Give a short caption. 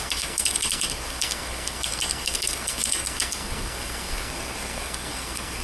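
Typing on a computer keyboard: quick runs of key clicks broken by pauses, with now and then a single louder keystroke.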